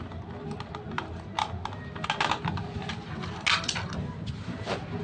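Small plastic clicks and taps as a screwdriver turns out the battery-cover screw on a toy RC tank's plastic underside and the cover is lifted off, with one louder click a little over halfway through.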